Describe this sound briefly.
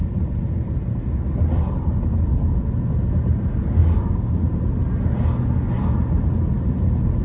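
Steady engine and road rumble heard inside a moving car's cabin.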